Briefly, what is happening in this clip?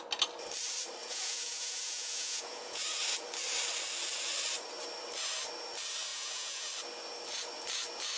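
Electric arc welding on a steel square-tube frame.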